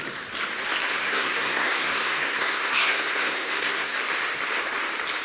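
Theatre audience applauding, swelling about half a second in and then holding steady.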